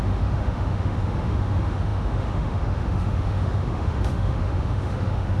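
Car driving along an open road, heard from inside the cabin: a steady low hum of engine and tyre noise.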